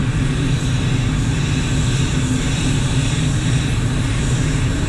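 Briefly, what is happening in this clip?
Automotive paint spray gun hissing steadily as base coat is sprayed.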